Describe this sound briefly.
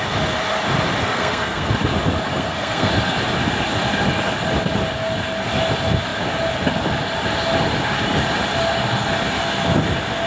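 Running noise of a moving passenger train's wheels on the rails, heard at the side of the coach, with a thin steady whine that slowly rises in pitch.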